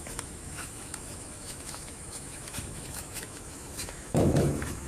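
Handling noise: faint scattered clicks and taps as wired earphones and their cable are handled, with one loud knock about four seconds in.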